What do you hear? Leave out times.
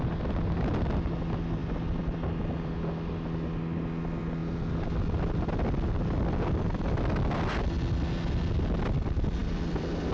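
A motor running at a steady pitch under heavy wind noise buffeting the microphone.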